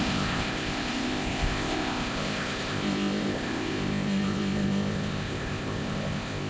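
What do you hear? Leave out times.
Urban street traffic: motor vehicle engines running steadily, with a constant low, pitched hum.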